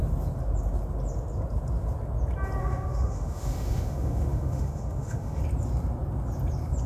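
Mountain stream water running under and around ice, a steady wash with a low rumble and small high trickling chirps. About two and a half seconds in, a short pitched call lasting under a second sounds over it.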